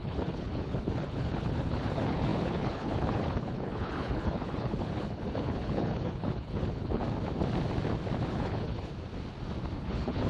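Wind buffeting a camera's microphone carried by a skier going downhill, a loud, gusting rush mixed with skis scraping over the snow.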